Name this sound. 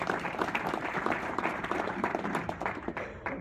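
applause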